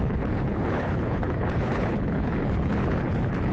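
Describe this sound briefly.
Loud, steady wind noise from air rushing past the onboard camera's microphone on a Masterline Preacherman RC glider in flight.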